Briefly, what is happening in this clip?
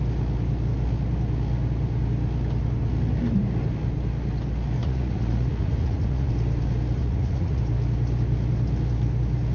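Semi truck driving at steady speed: the Kenworth's diesel engine drone and road rumble, even and unchanging throughout.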